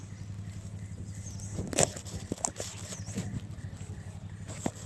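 Knocks and taps from a smooth-coated otter moving about on the metal bars of its cage, the loudest about two seconds in, over a steady low hum.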